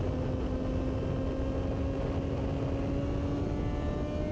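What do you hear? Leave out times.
2005 Yamaha R6's inline-four engine running at track speed, with heavy wind rushing over the microphone. The engine note holds fairly steady.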